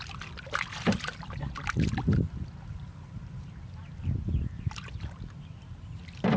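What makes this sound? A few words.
water splashing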